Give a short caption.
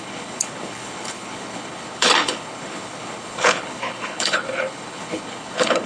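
Scattered metallic clicks and clinks of an adjustable wrench against the nut and threaded shank of a metal pinball playfield post as it is fitted and turned.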